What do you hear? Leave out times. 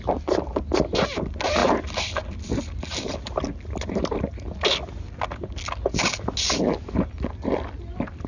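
A foal suckling at its mother's udder: irregular wet sucking, smacking and swallowing sounds.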